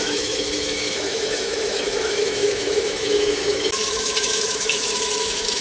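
Kitchen faucet running a steady stream of water into a glass electric kettle and then into a stainless steel cooking pot, the sound of the filling changing about four seconds in.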